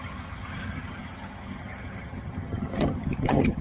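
Rear door of a Lincoln Nautilus SUV being opened: two sharp clicks about half a second apart near the end, as the handle is pulled and the latch releases, over a steady low rumble.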